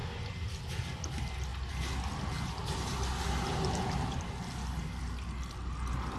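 Water being poured into a Proton Gen2's cooling system to refill it after a thermostat change, spilling and splashing onto the hoses in the engine bay, over a steady low hum.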